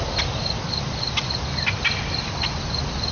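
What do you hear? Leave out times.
Outdoor nature ambience: many short bird chirps and calls over a steady low wind rumble, with a thin, steady high-pitched tone above them.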